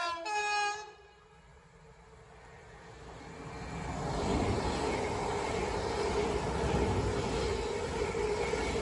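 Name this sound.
train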